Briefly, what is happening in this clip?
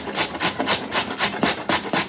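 Peeled raw potato grated on a metal box grater.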